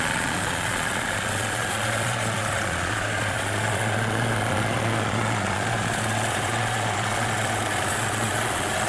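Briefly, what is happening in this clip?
Kubota compact tractor's small diesel engine running steadily while it drives a rear rotary tiller through the field, a constant low drone with no change in revs.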